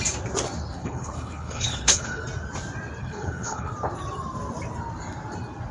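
A faint siren wailing: one slow tone rises for about three seconds, then falls away, with a sharp click about one and a half seconds in.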